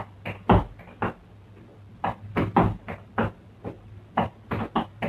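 Tap shoes' metal taps striking a tiled floor in quick clusters of sharp clicks with short pauses between the phrases: hoofing, rhythm-tap footwork.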